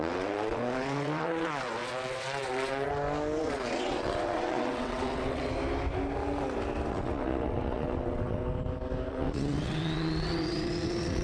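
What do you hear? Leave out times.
Drag-strip burnouts by several cars: engines revved hard and held at high revs while the rear tyres spin and squeal.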